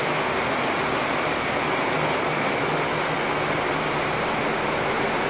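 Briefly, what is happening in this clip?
Walk-in cooler's refrigeration fans running with a steady, even noise.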